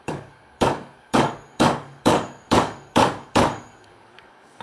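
Small steel-headed hammer giving gentle taps on the head of a 5 mm bolt threaded into a chainsaw oil pump, driving the pump into its gear housing. Eight evenly spaced taps about two a second, each with a brief metallic ring, the first one lighter.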